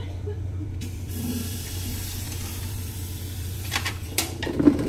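Aerosol can of cavity wax spraying through a long extension hose with a multi-direction nozzle. A steady hiss starts about a second in and stops near four seconds, followed by a few sharp clicks and knocks as the can and hose are handled.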